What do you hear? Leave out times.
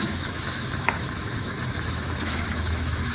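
Raw chicken pieces being laid into a pressure cooker over frying spice paste: scattered soft knocks and sharp clicks, with a faint hiss from the pan, over a steady low rumble.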